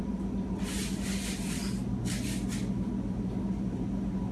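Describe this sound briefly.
Soft brushing and rustling of hands spreading flour over parchment paper and handling a ball of dough, in a few short bursts, over a steady low hum.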